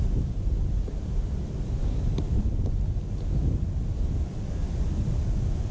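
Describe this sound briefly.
Wind buffeting the microphone.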